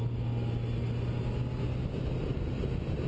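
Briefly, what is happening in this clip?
Motorcycle engine running at speed under heavy wind and road rush.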